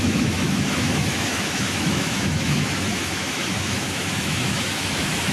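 Heavy monsoon rain pouring down steadily, with a deep continuous rumble underneath.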